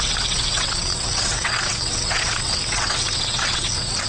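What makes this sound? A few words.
footsteps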